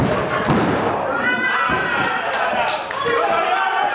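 A wrestler's body slamming onto the canvas of a wrestling ring: two heavy thuds within the first second, the second the louder, followed by voices.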